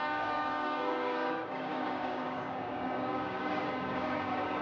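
Truck air horns blowing, several held tones sounding together as one loud chord, the lower notes changing about one and a half seconds in.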